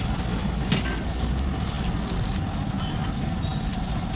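Steady low roadside rumble, with a single sharp click about a second in.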